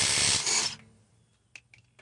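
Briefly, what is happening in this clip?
Ridgid subcompact brushless impact wrench (2nd gen R872081) hammering on a car's lug nut through an extension, working to break loose a nut that was run down tight by a mid-torque impact.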